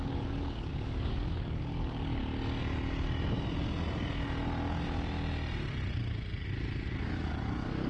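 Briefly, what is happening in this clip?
Off-road vehicle engine running under load through sand dunes, its pitch rising and falling with the throttle.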